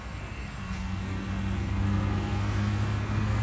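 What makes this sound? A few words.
vehicle engine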